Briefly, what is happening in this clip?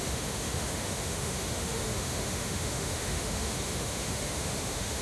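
Wide waterfall in full flow, pouring over rock shelves: a steady, even rush of water.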